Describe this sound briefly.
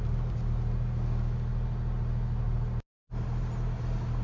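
1997 Jeep Wrangler TJ engine idling steadily at about 800 RPM through its new exhaust system, heard from inside the cab.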